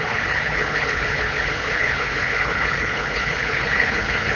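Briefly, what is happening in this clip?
A 1999 Chevy Suburban's 6.5 turbo diesel V8 running at the tailpipe.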